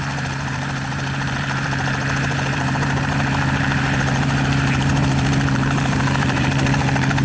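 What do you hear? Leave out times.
Robinson R44 helicopter running with its main rotor turning.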